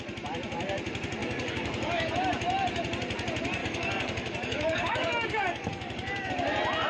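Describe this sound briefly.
Crowd of spectators chattering.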